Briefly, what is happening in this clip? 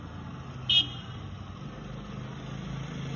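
Road traffic: a vehicle engine rumbling low and growing steadily louder as it approaches.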